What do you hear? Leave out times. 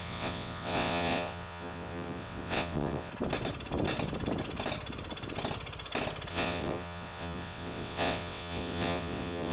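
Small vintage single-cylinder stationary engine running with a fast steady chug.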